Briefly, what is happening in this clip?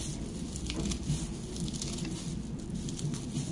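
Fresh chillies being cut into small pieces in the hand with a small blade, the pieces dropping onto chopped onion: faint, irregular crisp clicks over a low steady hum.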